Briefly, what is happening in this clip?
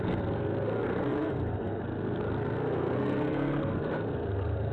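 Motorcycle engine running on a road circuit, holding a steady note for most of the first two-thirds.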